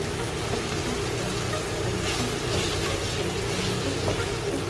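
Chicken pieces sizzling and bubbling in their juices and red chilli masala in a pan, with a spoon stirring through them about two seconds in.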